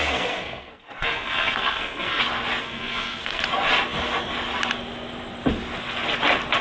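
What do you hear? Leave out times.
Small electric finishing sander switched on, quickly spinning up, and running at a steady pitch while sanding varnished mahogany.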